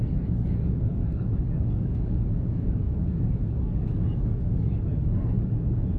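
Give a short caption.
Steady cabin noise of an Airbus A330-343 climbing after takeoff, heard from a window seat over the wing: the Rolls-Royce Trent 700 engines and the airflow make a deep, even rumble.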